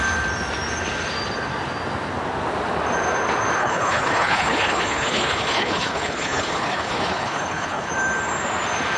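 Steady traffic noise: the even hiss of tyres on a wet, slushy road, swelling and easing slowly as vehicles pass.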